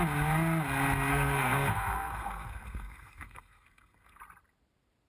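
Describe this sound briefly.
RC speedboat's brushless electric motor whining at speed over the rush of water spray, its pitch falling and swooping as the throttle changes.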